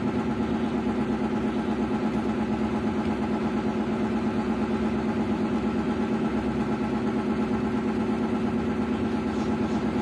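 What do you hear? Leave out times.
Steady mechanical hum of a running motor, unchanging, with several fixed tones.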